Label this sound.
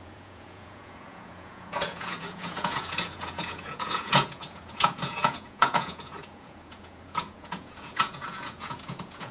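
hand tools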